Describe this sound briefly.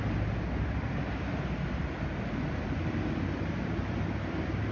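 Steady rumble of road traffic on a busy city street, an even wash of engine and tyre noise with no single vehicle standing out.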